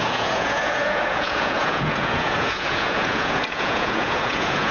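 Ice hockey rink ambience during play: a steady wash of noise, with a few faint knocks about halfway through.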